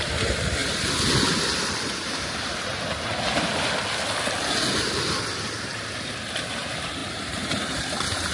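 Small sea waves washing against a rocky shore, the wash hissing up every couple of seconds, with wind rumbling on the microphone.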